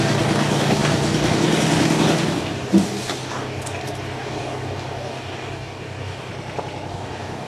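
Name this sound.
tractor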